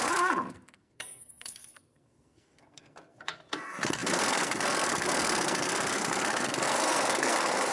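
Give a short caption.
Pneumatic impact wrench spinning a strut-to-knuckle nut.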